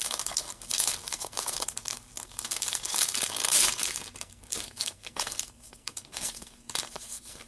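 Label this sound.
packaging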